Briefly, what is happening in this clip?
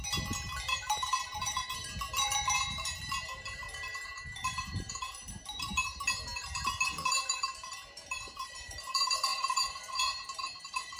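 Alpine livestock bells on grazing animals clanking and jingling continuously, several bells ringing at once. A few low rumbles come in between.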